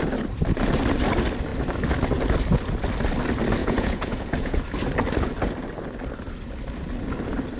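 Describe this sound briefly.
Mountain bike riding down a dirt trail: wind buffets the camera microphone over a steady rattle and clatter of the bike on the rough ground.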